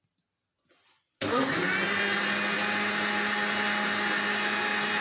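Electric mixer grinder switched on about a second in, then running steadily as it blends sapota fruit, milk and sugar into a thick shake in its large steel jar.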